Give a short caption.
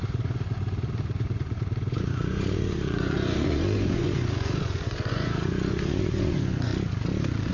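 Enduro dirt bike engine running under way on a trail.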